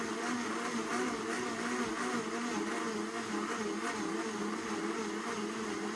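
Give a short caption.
Blendtec 1475-watt blender running its smoothie program on a jar of smoothie.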